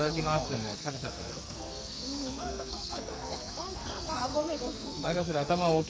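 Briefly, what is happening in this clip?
Indistinct voices talking over a steady high-pitched hiss.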